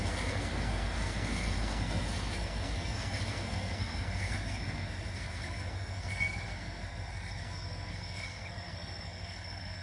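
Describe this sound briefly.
A freight train rolls past: cars and wheels rumble on the rails, mixed with the low running of EMD diesel locomotives (three SD40M-2s and a GP40-3) shoving at the rear.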